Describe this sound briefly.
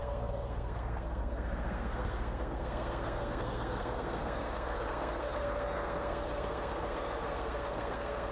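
Scania 143M truck's V8 diesel running steadily while it drives the loader crane's hydraulics, with a steady whine over the low engine rumble.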